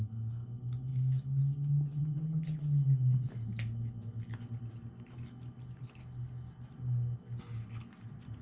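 Eating spaghetti with a plastic fork: chewing and slurping noodles, with small clicks of the fork in a cardboard tray. Under it runs a low hum that rises a little in pitch and drops about three seconds in.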